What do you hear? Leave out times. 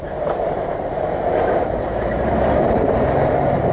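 Land Rover Discovery 4x4 driving past through snow.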